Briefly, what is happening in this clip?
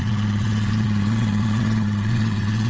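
Ford Bronco's engine held at high revs as its tyres spin in soft mud, the truck stuck and not climbing out.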